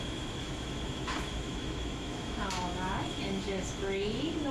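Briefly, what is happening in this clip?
Steady hum with a constant high-pitched whine throughout.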